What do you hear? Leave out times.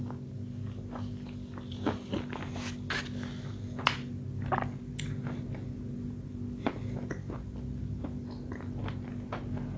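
Close-miked chewing: wet mouth noises with small crunches and sharp clicks scattered irregularly, over a steady low hum.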